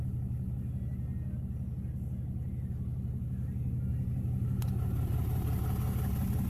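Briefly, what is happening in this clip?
A 6.7-litre Cummins turbodiesel in a chipped and emissions-deleted Ram 2500, idling steadily.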